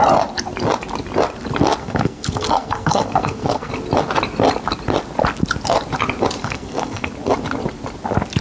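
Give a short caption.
Close-miked biting and chewing of a peeled lemon: wet, juicy mouth clicks and squishes in quick irregular succession.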